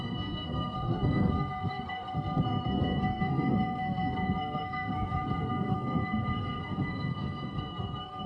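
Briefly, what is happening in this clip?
Level-crossing warning bell ringing rapidly and without pause as the half barriers lower, with gusts of wind buffeting the microphone.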